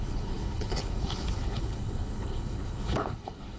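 A steady low rumble, then one sharp knock a little past two and a half seconds in as the felt basket bumps against the camera.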